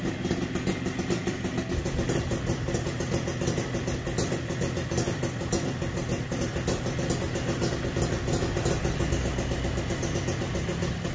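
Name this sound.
motorcycle engine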